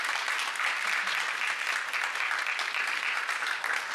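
Audience applauding, many hands clapping steadily, beginning to die down near the end.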